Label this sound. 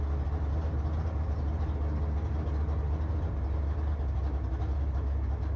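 race truck engine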